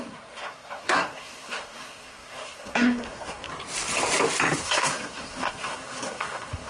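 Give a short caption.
Kitchenware being handled: dishes, jars and a metal tray knocking and clinking as they are taken down and set on a table, in a string of separate knocks.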